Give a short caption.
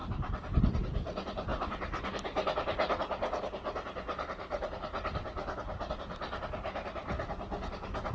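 Hudswell Clarke 0-6-0 saddle tank steam locomotive working past with its train of vintage carriages: a steady run of exhaust beats with the carriages rolling along the track.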